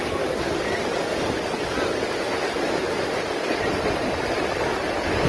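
Shallow sea surf washing in over a beach, a steady rushing noise.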